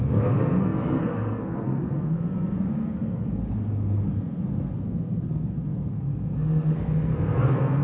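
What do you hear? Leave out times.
C8 Corvette V8 engine running as the car drives through a concrete parking garage.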